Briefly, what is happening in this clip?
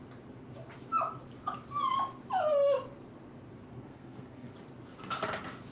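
Tibetan Terrier puppy whimpering.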